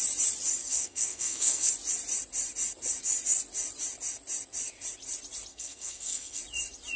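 Greater coucal nestlings' raspy begging calls, a rapid regular pulsing of about four to five rasps a second that dies away as the parent leaves the nest, stopping about six and a half seconds in.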